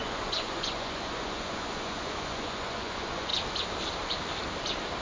雙流國家森林遊樂區, Shizi Township - Stream and birds sound
Entrance to a forest recreation area, in the morning, Traffic sound, Bird call, Stream sound
Binaural recordings, Sony PCM D100+ Soundman OKM II
Shizi Township, 丹路二巷23號